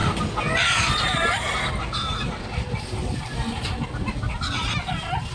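Chickens clucking, with one loud call about half a second in, over a steady low street hum.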